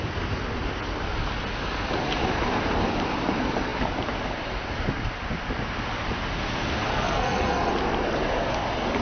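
Steady city traffic noise heard from a moving bicycle, with wind rumbling on the microphone.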